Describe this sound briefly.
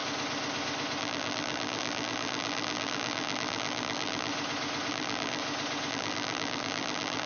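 ANP 25/70 automatic nail-making machine running steadily, drawing wire from the coil and heading and cutting nails in a fast, even clatter of rapid repeated strokes.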